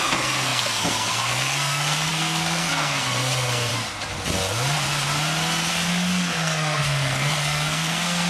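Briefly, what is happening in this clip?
VIS-23461 pickup's engine revving up and down again and again as the truck is bogged in the mud of a washed-out stream bed, wheels churning mud and water.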